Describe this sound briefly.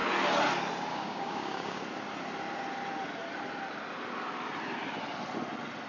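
A motor vehicle passing by.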